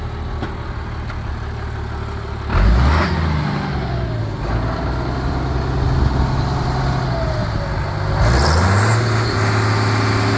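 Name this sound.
tractor engine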